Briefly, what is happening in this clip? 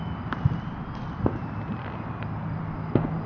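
Distant fireworks going off: several scattered sharp pops over a steady background rumble, with a faint thin whistle slowly falling in pitch.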